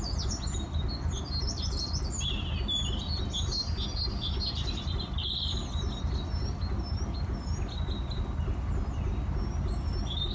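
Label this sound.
songbird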